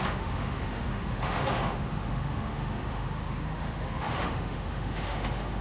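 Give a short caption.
Steady low rumble of an Isuzu D-Max diesel pickup running while its hydraulic slide-on bed is lowered.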